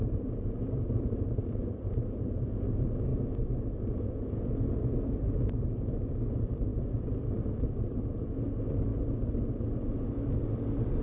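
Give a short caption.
Mountain-bike riding noise: a steady low rumble of wind on the microphone and tyres rolling over the ground.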